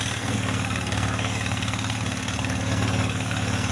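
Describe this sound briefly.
Engine-driven circular saw of a mobile sawmill running steadily while ripping mahogany into rafters.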